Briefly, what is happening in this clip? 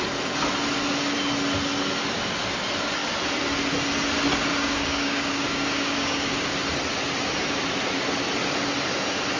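Several robot vacuum cleaners, among them an iRobot Roomba 980, running together and sweeping paper confetti off a parquet floor. Their motors and brushes make a steady whirring hiss with a steady low hum tone through it.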